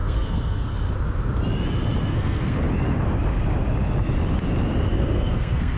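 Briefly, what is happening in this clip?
Electric scooter motor at track speed, its high whine rising in pitch on each acceleration and breaking off when the throttle is released, several times over. A heavy, steady rumble of wind on the microphone runs underneath.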